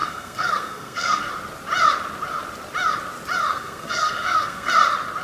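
Bird calls repeated over and over, about two calls a second.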